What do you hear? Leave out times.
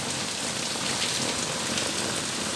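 Heavy rain falling steadily onto a concrete passage and wall, a dense, even hiss of a downpour.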